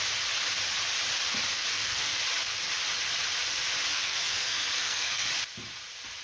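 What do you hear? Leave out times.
Chopped vegetables and chicken pieces sizzling steadily in oil in a frying pan over medium heat while being turned with a spatula, frying until they soften.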